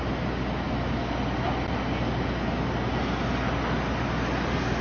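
Komatsu P&H L-2350 wheel loader's large diesel engine running steadily at idle: a constant low rumble under an even wash of noise.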